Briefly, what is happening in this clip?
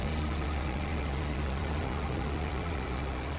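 Komatsu D20P bulldozer's diesel engine running under load as the dozer works, its note shifting in pitch a few times.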